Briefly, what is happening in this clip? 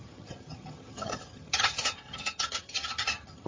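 Small steel nuts being spun by hand down threaded studs to fasten a welded burner mount plate onto a sheet-steel forge body.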